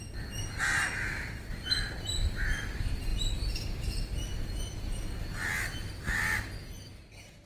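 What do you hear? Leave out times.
Crows cawing in short calls, several in quick pairs, over steady high chirping of small birds and a low rumble.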